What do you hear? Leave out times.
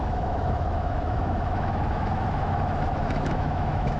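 Motorcycle engine running along a rough dirt track, its pitch rising and falling a few times with the throttle, over a steady low rumble. Scattered sharp knocks and rattles from bumps in the track.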